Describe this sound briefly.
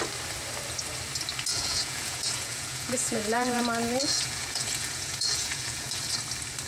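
Sliced onions sizzling in hot oil in a karahi, with sharp crackles now and then, while they are stirred with a slotted spoon.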